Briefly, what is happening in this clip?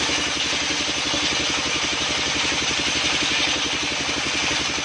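Homemade engine-driven table circular saw running steadily while its blade rips coconut wood.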